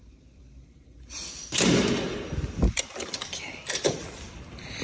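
A door opening with a sudden loud clunk that dies away over about a second, followed by a low thud and then a sharp click.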